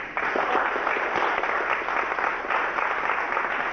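Audience applauding, many hands clapping at once; the applause breaks out just before and carries on steadily.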